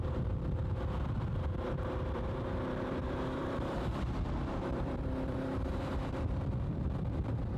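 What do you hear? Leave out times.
Subaru WRX STI's turbocharged flat-four engine running at a steady engine speed.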